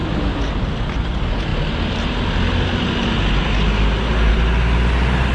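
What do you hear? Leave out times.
Steady road-traffic noise: a continuous low rumble with a hiss over it.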